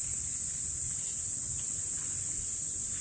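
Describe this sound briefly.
A steady, high-pitched drone of insects, unbroken throughout, over a low rumble.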